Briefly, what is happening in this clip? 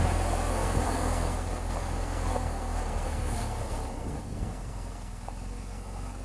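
BMW R1250 GS boxer-twin motorcycle engine running at low speed, with tyre and road noise from a gravel road. The engine and road noise ease off gradually as the bike slows to a crawl.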